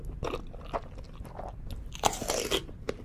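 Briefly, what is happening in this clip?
Close-miked mouth sounds of eating saucy black bean fire noodles: wet slurps of noodle strands, chewing and lip smacks in a steady stream of small clicks.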